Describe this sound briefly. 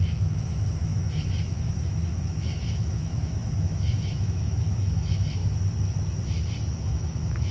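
Insects calling.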